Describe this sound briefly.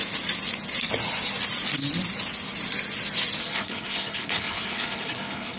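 Aluminium foil crinkling and rustling faintly as fingers poke holes in it.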